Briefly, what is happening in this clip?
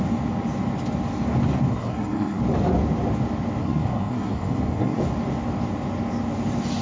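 Interior running noise of a Class 345 electric train travelling at speed: a steady rumble and hum.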